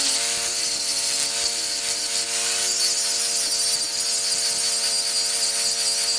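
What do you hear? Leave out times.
Electric power tool running and cutting metal in two long passes.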